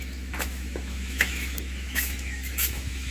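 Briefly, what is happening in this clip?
Footsteps.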